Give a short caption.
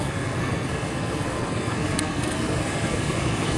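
Diesel locomotive hauling a passenger train, its engine running with a steady drone that grows gradually louder as it approaches.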